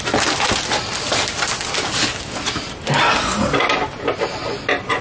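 Clear packing tape crackling as it is peeled and ripped off a cardboard box, with the cardboard rustling and flexing. There is a longer rip about three seconds in.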